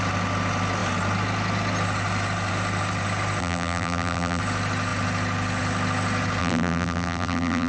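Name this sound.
skid steer engine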